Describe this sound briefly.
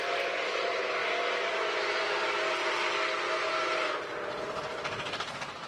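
Nickel Plate Road 765's steam whistle blowing a chord of several tones over a steady hiss.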